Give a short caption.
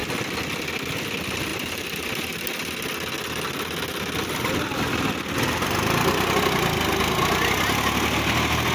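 Sonalika DI 750 III tractor's diesel engine idling steadily.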